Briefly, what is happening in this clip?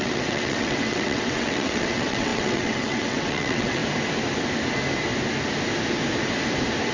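WashTec SoftCare2 Pro rollover car wash running over a car, a loud steady rushing noise with a thin high whine running through it.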